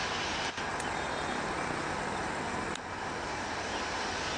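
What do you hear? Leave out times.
WAP-7 electric locomotive approaching with its passenger train: a steady, even rumbling noise.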